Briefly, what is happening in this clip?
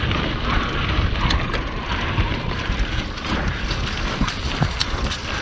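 Mountain bike being ridden on a rough trail: wind buffeting the action camera's microphone and a steady tyre rumble, with scattered knocks and rattles from bumps.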